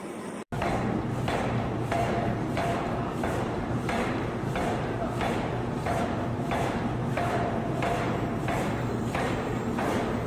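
Power forging hammer striking red-hot steel in a steady rhythm, about one and a half blows a second, over a continuous machine hum. Before that, just under a second of steady lathe machining noise.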